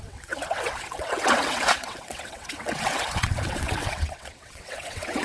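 Water sloshing and splashing in irregular surges as a wader moves in deep muddy water and lifts a hand scoop net, water streaming out through the mesh.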